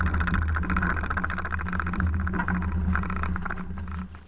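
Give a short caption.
Loud, steady low rumble with crackling, picked up by a camera on the deck of a ship at sea.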